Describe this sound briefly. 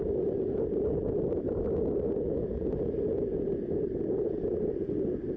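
Car engine idling steadily, heard from a camera mounted on the car itself.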